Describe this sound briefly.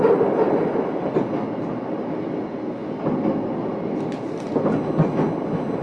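Onboard running sound of a JR East E233-7000 series EMU, heard inside a motor car.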